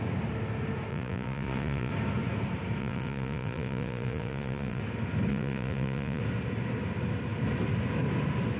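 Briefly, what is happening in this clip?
ED4M electric train running between stations: a steady rumble of wheels on rail with a few sharp knocks over rail joints, and a faint whine that rises slowly.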